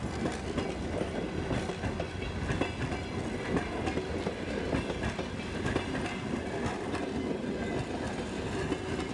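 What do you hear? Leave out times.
DR1A diesel multiple unit approaching and passing.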